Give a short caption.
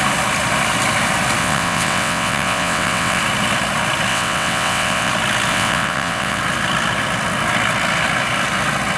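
Rostselmash SK-4 self-propelled combine harvester running at a steady, even pitch while harvesting, its engine and threshing machinery working as it throws out straw.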